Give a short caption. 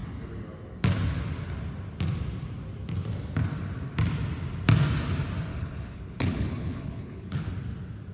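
A basketball bouncing on a hardwood gym floor and striking the hoop during shooting practice.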